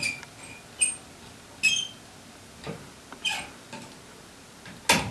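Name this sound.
wooden spindle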